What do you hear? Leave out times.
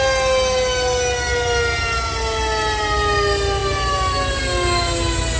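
Whine from the car's driveline and the dyno rollers coasting down after a pull: a steady tone with overtones, sliding slowly and evenly lower in pitch, over a low rumble.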